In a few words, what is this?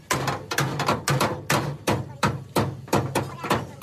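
hammer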